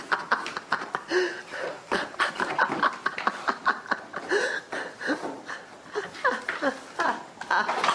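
Dog pushing, scratching and biting at a cardboard box on a hardwood floor, with a rapid, irregular run of scraping, knocking and tapping as the box is shoved and the dog's claws hit the boards. A person laughs at times.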